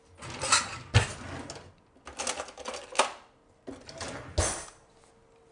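A serving spoon scraping and knocking against a dish as cooked rice is spooned and spread, in three short bursts of scraping with a sharp knock in the first and the last.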